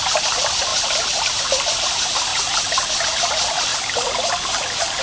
種瓜坑溪, 成功里Puli Township - Stream sound
The sound of the stream
Zoom H2n MS+XY +Spatial audio